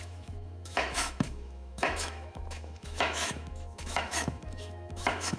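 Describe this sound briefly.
Chef's knife slicing through raw russet potatoes and knocking down onto a bamboo cutting board.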